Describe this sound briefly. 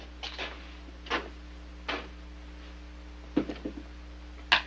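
Scattered light clicks and taps from small objects handled at a wooden table.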